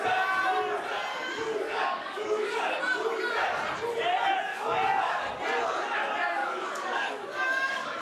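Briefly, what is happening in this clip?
Boxing crowd shouting and yelling, many voices overlapping.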